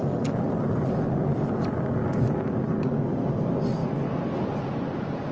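Jet noise from a Lockheed Martin F-22 Raptor's twin Pratt & Whitney F119 turbofans as it flies past, a steady rushing sound that eases off slightly near the end.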